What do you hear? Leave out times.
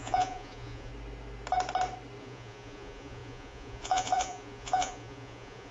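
Keypad beeps from a ZKTeco F18 access-control terminal as its buttons are pressed, one short beep per press. They come singly or in quick groups of two or three, with pauses between, as letters are entered by tapping the same key repeatedly.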